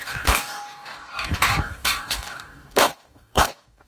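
Handgun shots at steel targets: one shot about half a second in, then metallic clangs and ringing from struck steel, then three more quick shots about 0.6 s apart near the end.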